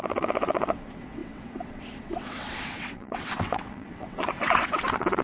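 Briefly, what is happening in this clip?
Abyssinian guinea pig purring.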